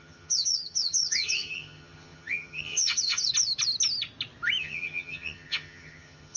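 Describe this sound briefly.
Several small songbirds singing and chirping.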